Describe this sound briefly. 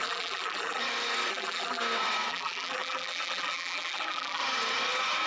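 Handheld electric drill running under load as its bit cuts into a steel plate, the motor whine wavering in pitch with the pressure.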